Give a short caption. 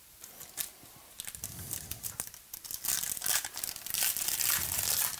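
Plastic wrapper of a trading-card pack being torn open and crinkled by hand, faint.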